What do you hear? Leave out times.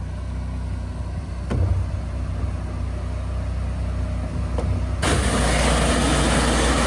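Trailer-mounted hot-water pressure washer running steadily, with the spray wand hissing as it blasts into trash bins.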